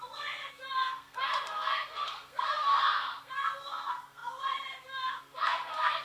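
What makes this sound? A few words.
chanting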